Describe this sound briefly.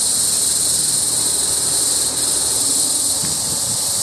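Tropical insect chorus: a steady, high shrill buzz that holds unbroken throughout.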